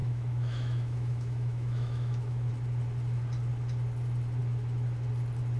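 Steady low hum, with two faint brief sounds about a second and two seconds in.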